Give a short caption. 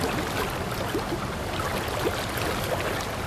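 Waterfall: water falling and splashing steadily, a continuous rushing with no breaks.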